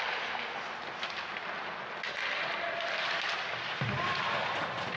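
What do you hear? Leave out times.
Live rink sound of an ice hockey game: skates scraping and sticks and puck clacking in quick, irregular knocks, with voices calling out.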